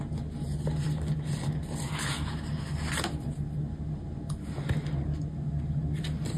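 Dot stickers being peeled from a sticker sheet and pressed onto a planner page: faint paper rustling with a few light ticks and taps, over a steady low hum.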